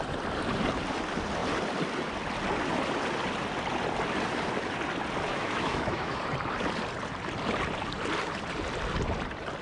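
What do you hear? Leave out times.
Fast, strong river current rushing and splashing around people wading across it, with wind buffeting the microphone.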